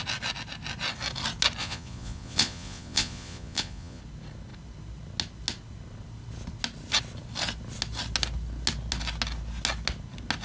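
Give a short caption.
A kitten pawing at a plastic Sharpie marker on a wood-laminate floor: many irregular sharp clicks and taps.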